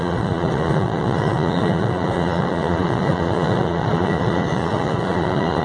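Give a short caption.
Steady running noise of a Toronto Rocket subway train, heard from inside the car as it travels through the tunnel between stations.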